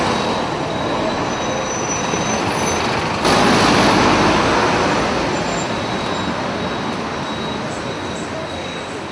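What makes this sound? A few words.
traffic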